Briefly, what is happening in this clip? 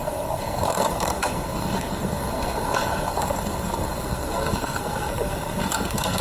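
Hammerhead Resort 30-inch battery-powered pool vacuum at work in the water: a steady swishing of water with a faint motor whine, broken by scattered light clicks and knocks.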